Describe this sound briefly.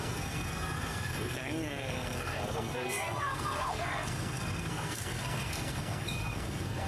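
Busy street traffic with motorbike engines running close by and people talking.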